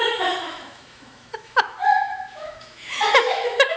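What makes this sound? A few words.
laughter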